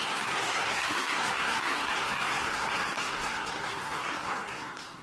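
Audience applauding, a dense patter of many hands clapping that tapers off and stops near the end.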